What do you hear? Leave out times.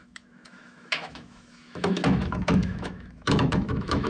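Milwaukee cordless drill/driver running in several short bursts on the screws of a furnace's plastic condensate trap, amid repeated knocks and clunks of the trap and tool against the sheet-metal cabinet.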